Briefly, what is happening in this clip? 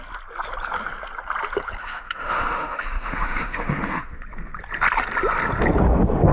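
Water splashing and sloshing close to the microphone as a swimmer moves through shallow water towing a plastic float board, with irregular splashes and knocks.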